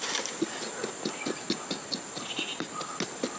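Small metal hand hoe chopping and scraping into dry, loose soil: a run of short, irregular scrapes and knocks, with two sharper knocks about three seconds in.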